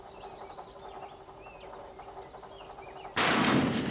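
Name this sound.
revolver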